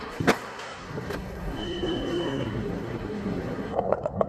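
Skateboard wheels rolling with a steady rumble, with a sharp knock about half a second in. About four seconds in the rolling turns into a rapid, regular clacking of the wheels over rough pavement.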